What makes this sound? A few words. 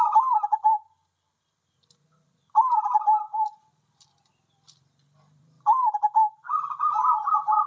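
zebra dove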